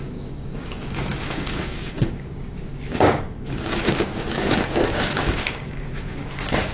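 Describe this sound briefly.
Crumpled newspaper packing rustling and crinkling as it is handled and pulled out of a cardboard box.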